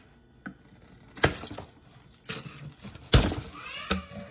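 A cardboard shipping box being pulled open by hand: the glued flap tears and snaps free with sharp cracks, one about one and a half seconds in and a louder one about three and a half seconds in. A crackling, scraping rustle of cardboard follows.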